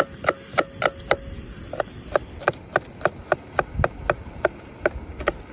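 Kitchen knife chopping garlic cloves on a wooden cutting board: a steady run of sharp knocks, about three a second, with a short pause about one and a half seconds in.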